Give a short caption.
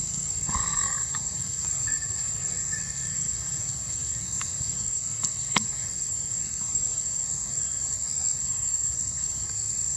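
Steady high-pitched drone of insects, over a low rumble.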